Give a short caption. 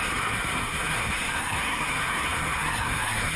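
Steady rush of wind on the microphone over a low rumble, as of a track bike's tyres rolling round the velodrome boards.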